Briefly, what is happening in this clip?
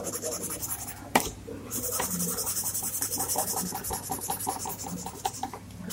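Pencil shading on sketchbook paper.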